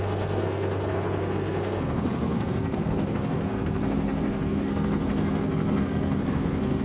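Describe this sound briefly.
Helicopter engine and rotor running loud and steady, heard from inside the cabin.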